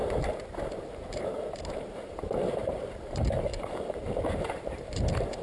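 Footsteps and rustling as a person moves through dry brush, branches and rubble, with low thumps about once a second and a single sharp click a little under two and a half seconds in.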